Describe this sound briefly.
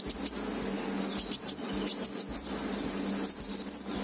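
Caged olive-backed sunbird (konin) twittering: quick, high-pitched chirps and short trills keep coming, over a steady low hum.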